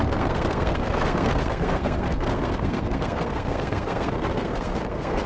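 Wind rushing over the microphone and the rolling roar of wheels on coarse asphalt at downhill longboarding speed, slowly fading.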